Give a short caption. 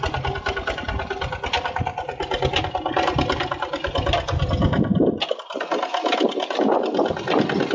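Kubota ZT155 single-cylinder diesel engine of a walking tractor running under load as it drags a harrow through wet paddy mud, a fast, even chugging.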